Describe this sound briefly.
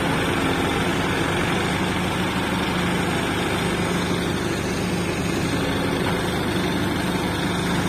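Diesel engine of a backhoe loader running steadily while it digs, with a few brief knocks.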